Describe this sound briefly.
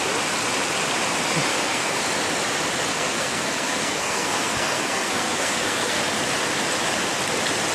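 Fast-flowing river rushing over stones: a steady, unbroken rush of water.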